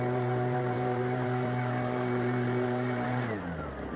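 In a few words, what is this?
leaf blower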